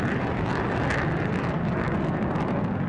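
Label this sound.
fighter jet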